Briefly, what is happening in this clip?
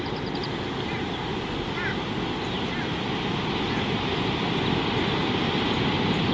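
Steady outdoor rushing noise of wind and water by a river pool, with faint, short, high bird chirps and trills now and then.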